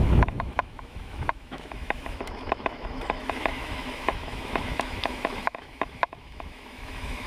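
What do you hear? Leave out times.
Mountain bike rolling fast down a dirt trail: tyre and frame rumble with frequent sharp rattles and clicks as it goes over bumps.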